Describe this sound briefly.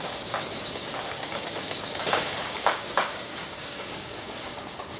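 A blue pad rubbed quickly back and forth over a leather shoe sole and its edge, making a steady scratchy hiss of rapid strokes.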